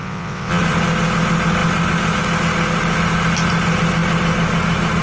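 A bucket truck's engine idling steadily, coming in suddenly just under a second in.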